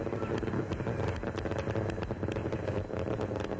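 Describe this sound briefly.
Space Shuttle Challenger's solid rocket boosters and main engines in ascent: a steady, loud, crackling rumble, with the main engines back at full throttle after throttle-up.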